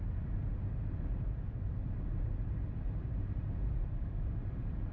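Steady road and wind noise heard inside a car cruising at highway speed, a constant low rumble.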